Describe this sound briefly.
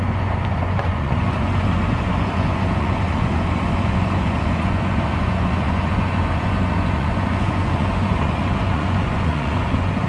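Kubota L5240 tractor's four-cylinder diesel engine running steadily while the tractor is driven.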